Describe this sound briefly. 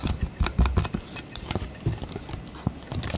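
Metal-tipped tool scratching pressed eyeshadow out of the pans of a makeup palette in quick, dry strokes.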